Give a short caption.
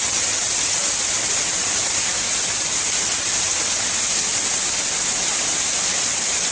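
Steady hiss of heavy rain falling onto a flooded paved lane, pattering into the sheet of running floodwater.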